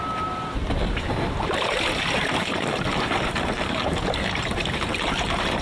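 Water streaming, splashing and dripping off the lower unit of a 6 hp Evinrude outboard motor as it is lifted clear of the water, starting a little over a second in and carrying on. Before that, a thin beep repeats a few times.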